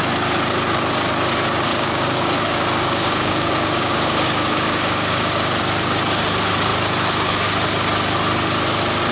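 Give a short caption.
Esteban 9-in-1 multi-purpose chopper-shredder running steadily while shredding green plant material, a loud, continuous mechanical hum with a low drone.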